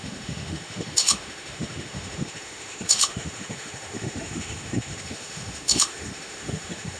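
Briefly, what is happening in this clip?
Engine of a small wooden boat running under way across open water, with uneven low rumbling throughout.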